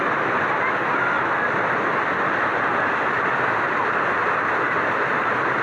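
River water rushing steadily in white water along a concrete embankment, a constant loud wash.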